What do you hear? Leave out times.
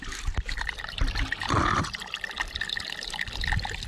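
Water trickling and pouring through a backpacking water filter into a container.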